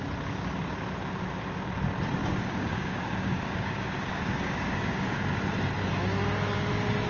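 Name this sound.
truck engine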